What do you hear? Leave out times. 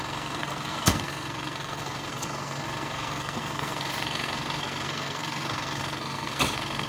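Off-road 4x4's engine idling steadily, with a couple of sharp knocks.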